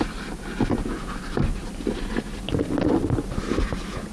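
Plastic surround of a leather gear-lever gaiter being pressed and clipped into a BMW E39 M5's centre console trim: several sharp plastic clicks and knocks, the loudest a little over one and a half seconds in, with the rustle of the gaiter being handled between them.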